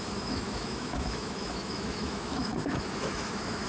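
Honeybees buzzing around open beehives, a faint steady hum, with a few light knocks about three seconds in as the wooden hive boxes are handled.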